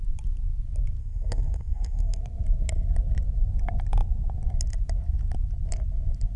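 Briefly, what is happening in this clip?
Ear-licking ASMR into the right ear of a binaural microphone.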